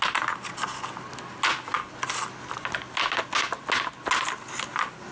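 Clear plastic chocolate mold being tapped against a countertop, an irregular run of sharp plastic clacks, to loosen the frozen chocolates from their cavities.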